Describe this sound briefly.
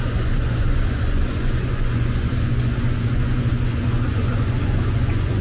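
Steady low rumble of a motor vehicle's engine on the street.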